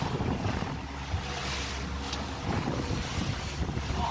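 Honda four-stroke outboard motor running as the boat moves at speed, under a steady rush of wind on the microphone and water along the hull.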